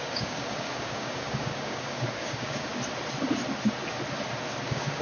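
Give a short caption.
Kneaded eraser rubbed back and forth over pencil on drawing paper.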